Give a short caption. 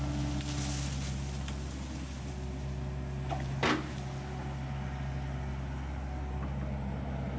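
John Deere 60P mini excavator's diesel engine running steadily under load as it pushes over and tears out brush and small trees.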